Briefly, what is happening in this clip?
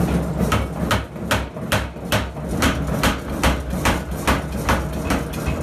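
Alldays & Onions 2 cwt pneumatic power hammer forging a glowing hot steel bar.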